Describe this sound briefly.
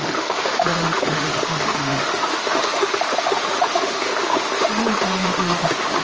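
Shallow stream water trickling and running over rocks in a steady, even rush.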